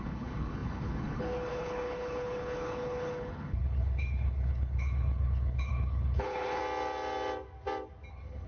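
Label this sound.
train horn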